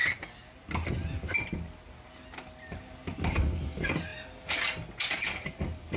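A sticking door being shoved and worked at, giving a series of scrapes and knocks, with one sharp knock about a second in, as it won't open.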